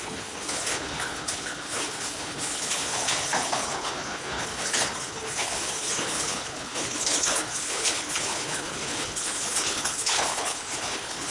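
Garment-factory machinery running with a steady noise, broken by frequent irregular sharp clicks and clatters, the loudest about halfway through.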